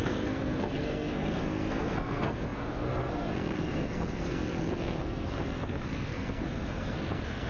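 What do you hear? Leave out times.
Trail motorbike engine running under way, its revs rising and falling.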